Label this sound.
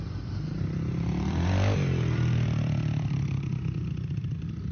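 dirt bike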